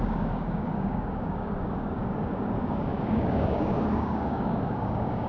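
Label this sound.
car traffic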